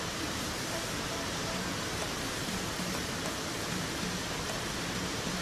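Mujib River water rushing steadily through a narrow sandstone slot canyon, churning around the legs of people wading against the current.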